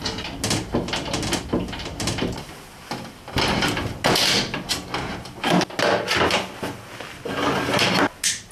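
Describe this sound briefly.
Clicks, knocks and light rattles as grow-light fixtures, magnets and cables are handled and fitted.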